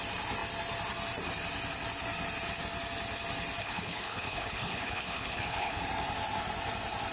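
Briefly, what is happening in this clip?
A band sawmill cuts a palm log, with the saw and the small stationary engine that drives it running steadily.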